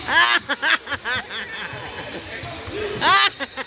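Indoor basketball game sounds: voices of spectators and players echoing in the gym, with a basketball bouncing on the hardwood court in a quick series of bounces near the end.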